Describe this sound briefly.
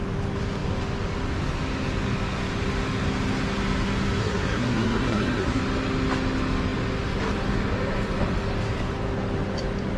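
Traffic noise with a vehicle engine humming steadily, a constant low rumble with a few faint clicks.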